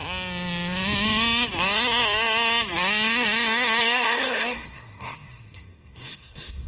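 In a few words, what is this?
RC car engine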